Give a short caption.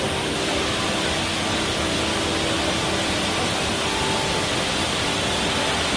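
Steady, unbroken rush of a waterfall pouring into a pool.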